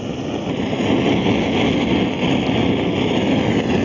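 Handheld butane blowtorch on a gas canister, its flame hissing steadily as it sears crab roe and rice in the crab's shell.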